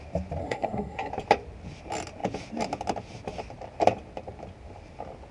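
Socket ratchet being worked on a bolt in the plastic underbody splash shield: irregular clicks and scrapes, bunched most densely about halfway through.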